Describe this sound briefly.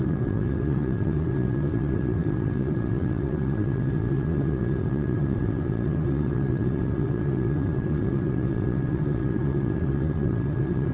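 Steady jet airliner cabin noise inside a Boeing 757-200 in flight: a deep, even rumble of engines and airflow, with a faint steady high tone above it.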